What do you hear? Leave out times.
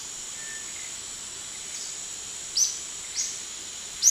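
Forest ambience: a steady high-pitched insect drone.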